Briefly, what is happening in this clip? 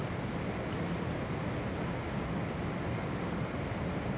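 River rapids rushing: steady whitewater noise with no breaks.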